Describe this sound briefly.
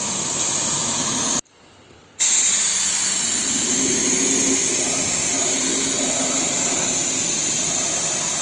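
Compressed air hissing steadily through a gravity-feed paint spray gun as it sprays paint.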